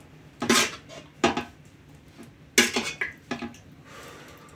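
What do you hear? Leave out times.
Metal serving spoon scraping and knocking against an aluminium cooking pot while kefta in tomato sauce is ladled out, in about half a dozen short, sharp scrapes and clinks.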